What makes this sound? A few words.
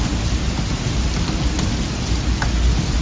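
rain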